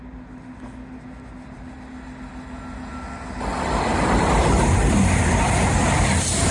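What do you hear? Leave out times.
A CrossCountry Voyager diesel multiple unit passing at speed.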